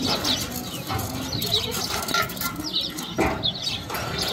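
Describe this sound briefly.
Goats bleating now and then among scattered knocks and clatter.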